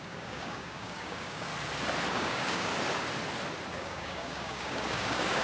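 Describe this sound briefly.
Small waves breaking and washing up a sandy beach.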